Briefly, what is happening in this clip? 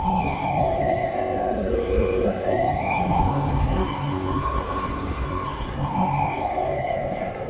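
Ambulance siren in a slow wail.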